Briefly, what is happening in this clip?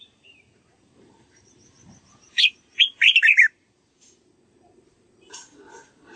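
Red-whiskered bulbul singing.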